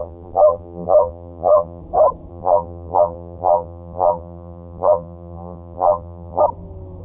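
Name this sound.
dog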